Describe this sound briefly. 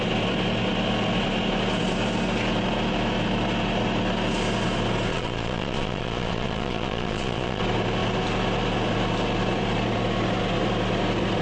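Commercial cotton candy machine running: its half-horsepower electric motor spins the heated spinner head at speed with a steady hum made of several tones.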